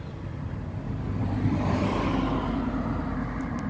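A motor vehicle passing by, its noise swelling to a peak about two seconds in and then slowly fading, over a steady low rumble of background traffic.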